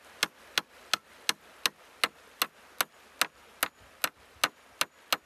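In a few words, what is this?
hammer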